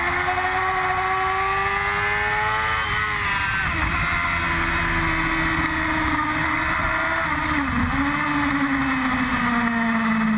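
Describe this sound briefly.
Yamaha R6's inline-four engine at high revs on track, over steady wind noise.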